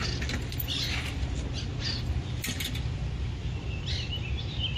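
Birds chirping in short, scattered calls over a low steady rumble, with one sharp click a little past halfway.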